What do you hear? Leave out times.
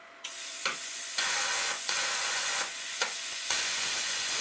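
Cut 50 ST plasma cutter cutting 1 mm steel sheet at 11 amps. Compressed air starts hissing through the torch.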